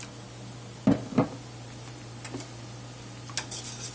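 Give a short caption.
Thick grits being stirred in a stainless steel saucepan.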